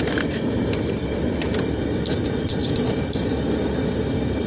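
A few light metallic clinks of a wire turkey-fryer rack and lifting hook being handled, scattered over a steady background hiss.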